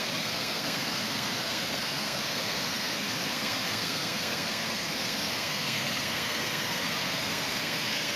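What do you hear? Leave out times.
Small waterfall: white water pouring over rock ledges makes a steady, loud rush that does not change.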